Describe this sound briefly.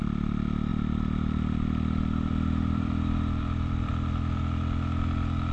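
Buell motorcycle engine running under way at cruising speed, heard from the rider's seat.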